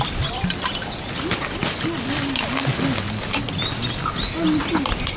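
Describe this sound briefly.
Makgeolli poured from a plastic bottle into a small metal bowl, with a few sharp light clicks of the bottle and tableware being handled. Birds chirp faintly in the background.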